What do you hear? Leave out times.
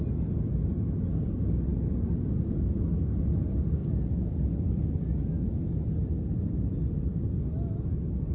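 Airbus A330 at takeoff thrust heard from inside the cabin: a loud, steady low rumble of the jet engines and the takeoff roll, continuing without a break as the aircraft lifts off.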